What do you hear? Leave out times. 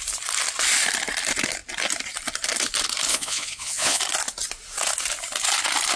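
Instant oatmeal packets crinkling and tearing as they are ripped open and emptied into a collapsible bowl: an irregular run of sharp rustles and crackles.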